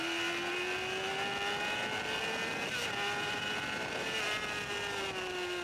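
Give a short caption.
Sport motorcycle's engine heard onboard while lapping a race track.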